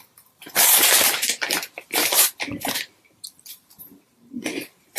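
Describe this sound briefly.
Crinkling of a plastic snack bag and crunchy chewing of Chester's Puffcorn, in a few irregular bursts.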